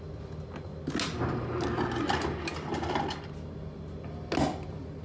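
Maytag refrigerator running with a steady hum from its compressor and fans after a repair to its dispenser control board. Two sharp clicks stand out over the hum, one about half a second in and a louder one near the end.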